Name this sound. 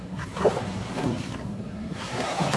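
lake waves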